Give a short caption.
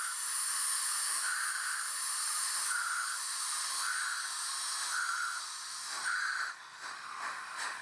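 Sound decoder of a model DR class 93 steam tank locomotive.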